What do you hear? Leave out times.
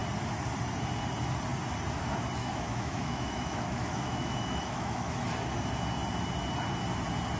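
MTM1080 metalized film laminating machine running: a steady loud mechanical noise with a low hum and a thin high whine over it.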